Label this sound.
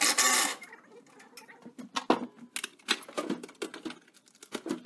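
power tool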